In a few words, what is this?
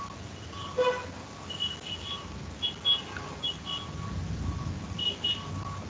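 beeps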